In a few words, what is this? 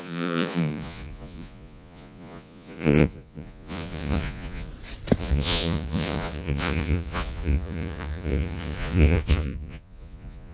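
camera handling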